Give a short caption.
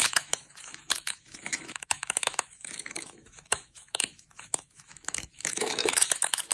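Dry soap plates crunching and snapping as fingers break and crumble them into small pieces.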